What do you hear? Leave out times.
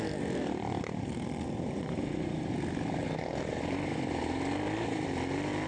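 Single-cylinder four-stroke trail motorcycle engine running while riding along a dirt road, steady and loud.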